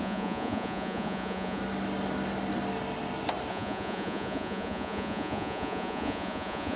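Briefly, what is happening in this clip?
Mattison 20x72 hydraulic reciprocating surface grinder running, a steady mechanical hum and hiss.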